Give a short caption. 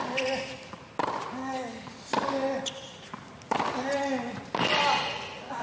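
Tennis rally on a hard court.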